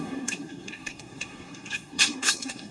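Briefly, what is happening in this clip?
Small steel parts of a weight distribution hitch.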